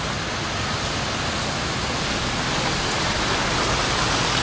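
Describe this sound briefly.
Toyota pickup truck driving through deep floodwater, its wheels throwing up a steady rush of splashing spray, over the low sound of its engine. The rush grows a little as the truck comes closer.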